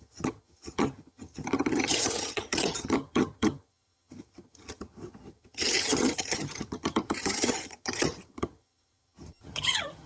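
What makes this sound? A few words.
cat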